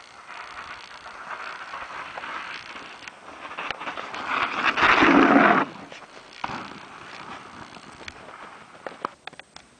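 Downhill mountain bike rolling in fast on the trail, its tyre noise building to a peak as it rides up a ramp and cutting off abruptly as it leaves the ground, then a single thud about a second later as it lands. A few sharp clicks near the end.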